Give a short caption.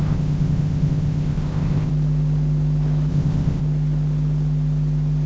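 A steady low hum with fainter overtones above it, holding one pitch and one level without change.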